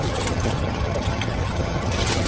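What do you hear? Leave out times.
Soft rustling and a few light clicks as saltine crackers are put into a plastic zip-top bag, over a steady low hum.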